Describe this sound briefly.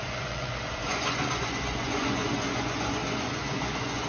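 Hand hammer striking a Fiat 640 tractor's steel clutch disc in sharp metallic blows: a few scattered strikes.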